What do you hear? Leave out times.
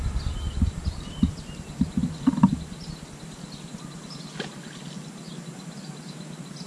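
Small birds chirping now and then over a steady outdoor background.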